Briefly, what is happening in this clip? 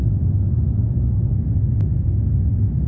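Steady low rumble of a jet airliner's cabin in flight, engine and airflow noise heard from inside the cabin.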